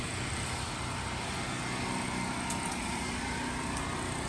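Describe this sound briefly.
Road traffic.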